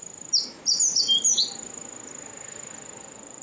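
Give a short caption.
Ochre-rumped bunting singing.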